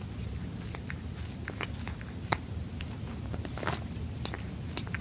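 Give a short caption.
A cat's mouth sounds close up: irregular small wet clicks and smacks.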